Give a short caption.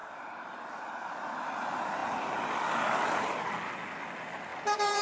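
Trucks driving past on a highway, their noise swelling as they come close, with horn signals.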